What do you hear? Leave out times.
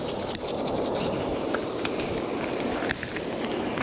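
Crushed shell grit crunching and scraping in short clicks as a PVC rod-holder pipe is twisted and pushed down into the beach by hand, over a steady rush of wind and surf.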